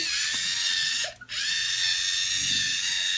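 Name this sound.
toy robot motor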